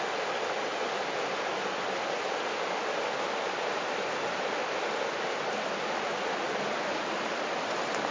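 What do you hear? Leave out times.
Shallow river rippling steadily over a stony bed, a constant rushing murmur of water.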